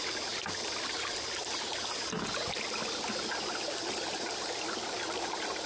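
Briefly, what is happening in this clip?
Creek water rushing steadily through an aluminium gold-prospecting sluice box while concentrates are run through it, with a few sharp clicks now and then.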